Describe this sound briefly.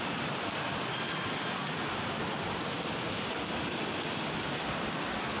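Steady, even rushing ambience of a shopping mall's interior, a continuous wash of noise with no distinct events.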